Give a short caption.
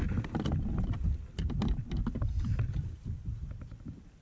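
Irregular knocks, clicks and scrapes of gear being handled aboard a kayak, over a steady low rumble of wind and water on the microphone.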